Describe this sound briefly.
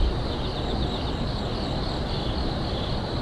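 A steady chorus of night insects trilling in a fast, even pulse. A fainter, higher chirp comes in short repeated groups, over a low steady background rumble.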